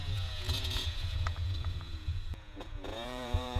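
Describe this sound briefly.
Motocross bike engine revving hard, its pitch climbing and dropping again and again as the throttle is opened and chopped through the gears. Wind rumble and knocks from the track bumps run underneath.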